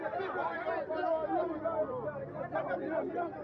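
Several men talking loudly over one another, a dense babble of overlapping voices with no clear words.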